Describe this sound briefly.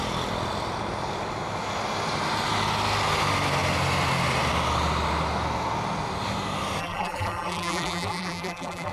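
Jet airliner engines passing on landing, a steady rumble that swells and fades several times, mixed with passing road traffic.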